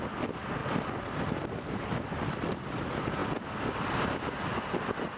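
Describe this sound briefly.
Wind rushing over the microphone with steady road and engine noise from a moving car on the road.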